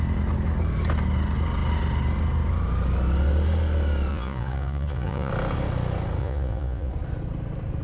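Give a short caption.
Dirt bike engine running steadily at low revs on a grassy slope.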